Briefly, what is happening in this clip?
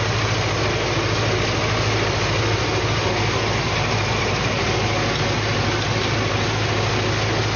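MTZ-50 tractor's four-cylinder diesel engine running steadily, heard from inside the cab, with a constant low drone while it pulls a ZTR-165 rotary drum mower through embankment grass.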